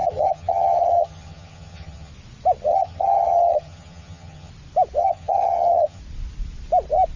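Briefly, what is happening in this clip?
Spotted dove cooing its territorial call at a rival.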